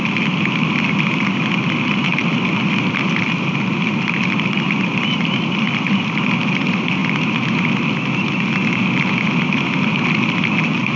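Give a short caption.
Steady rain falling, with many small raindrop ticks scattered over an even hiss and a low steady hum underneath.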